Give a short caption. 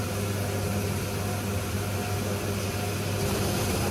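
Haas VF-4SS CNC vertical mill machining soft jaws under flood coolant: a steady spindle hum and cutting noise with the hiss of coolant spray.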